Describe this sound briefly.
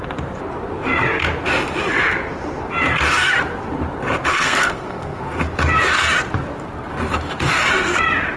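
Knife slicing raw potato into thin matchsticks on a plastic cutting board.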